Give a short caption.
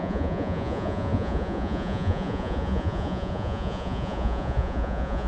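Road traffic on a busy roadside: a steady rumble of car engines and tyres passing close by.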